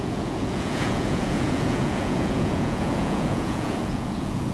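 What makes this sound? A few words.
background noise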